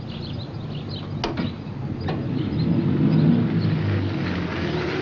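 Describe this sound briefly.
Milk float motor running and pulling away.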